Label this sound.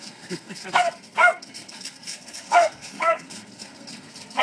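dog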